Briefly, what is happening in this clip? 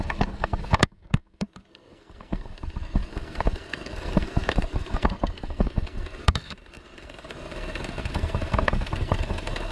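Yamaha Banshee two-stroke twin engine of a racing lawnmower revving hard, rising in pitch under throttle, with the chassis rattling and clattering over rough dirt.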